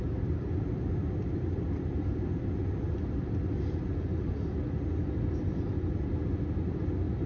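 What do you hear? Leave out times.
Steady low rumble of airflow and IAE V2500 jet engines inside the cabin of an Airbus A321-231 airliner on approach, with a few faint clicks.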